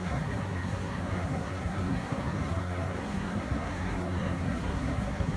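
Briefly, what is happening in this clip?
Steady low mechanical drone, a machine or engine running at constant speed, with a light wash of background noise and no change in pitch or level.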